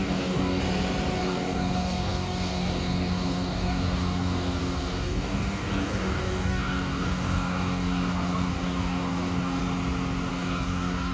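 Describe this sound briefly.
The 240 hp Cummins ISB in-line six-cylinder diesel of a rear-loader garbage truck running steadily at idle while driving the body's hydraulics, which lower the tailgate.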